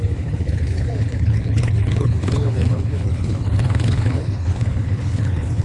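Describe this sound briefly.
Quad bike (ATV) engine idling steadily as a continuous low hum, with indistinct voices over it.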